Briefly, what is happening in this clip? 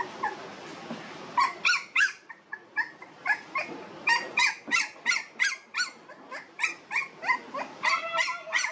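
Puppies about 25 days old crying in short, high-pitched cries.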